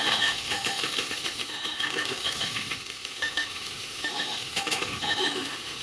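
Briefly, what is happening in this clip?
Sliced onions and green chilli sizzling in hot mustard oil in a metal pressure cooker over a high flame. A spatula stirs them and scrapes repeatedly against the pot. The onions are softening, just short of turning light brown.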